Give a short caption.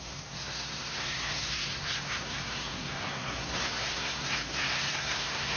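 Gas-engine pressure washer running steadily, with the hiss of its water jet blasting a transmission case.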